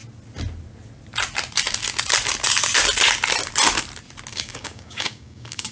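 Foil wrapper of a Panini Prizm UFC trading-card pack being torn open by hand. A dense tearing and crinkling burst runs from about a second in to nearly five, then a few scattered crinkles as the wrapper is handled.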